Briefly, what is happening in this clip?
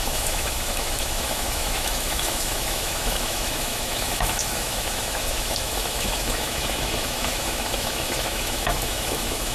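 Karakuş dough pastries deep-frying in a pan of hot oil, giving a steady sizzle. A metal spoon clicks sharply against the pan a dozen or so times as hot oil is ladled over the pastries to make them puff up.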